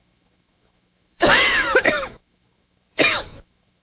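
A person coughing: a sudden bout about one and a half seconds in, lasting about a second, then one shorter cough near the end.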